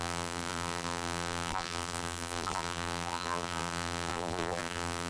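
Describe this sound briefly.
Canoe paddles dipping and pulling through calm water, faint.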